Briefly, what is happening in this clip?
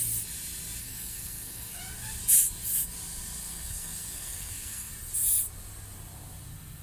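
Compressed air hissing at an air chuck held on a tractor tyre's valve stem: about six short, sharp bursts of hiss as the chuck is pressed on and shifted, with a fainter steady hiss of air flowing into the tyre between them.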